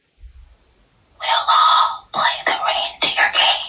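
About a second and a half of near silence, then a whispered, unpitched voice in short choppy stretches at the pace of speech.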